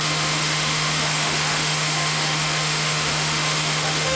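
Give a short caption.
Fire engine's diesel engine running steadily close by: a loud, even drone with a constant low hum and no change in pitch.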